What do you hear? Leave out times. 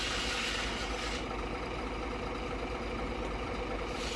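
Steady hum of a running machine.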